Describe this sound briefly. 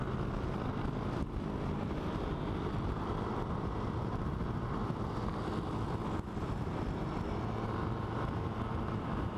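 Yamaha Aerox scooter's single-cylinder engine and drivetrain running steadily at road speed, with wind noise on the microphone.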